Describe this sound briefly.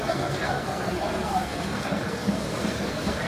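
Indistinct high children's voices and chatter over the steady background hum of an indoor ice rink.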